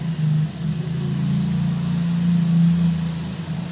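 A steady low hum that swells to its loudest a little past the middle, with faint light ticks from metal knitting needles working yarn.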